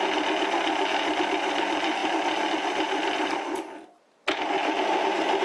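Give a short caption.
Small metal lathe cutting a screw thread under power.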